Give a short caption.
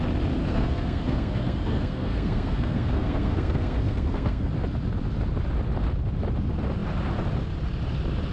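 A vehicle's engine running steadily while under way, mostly buried in a loud rumble of wind on the microphone. Its pitch rises and falls faintly now and then.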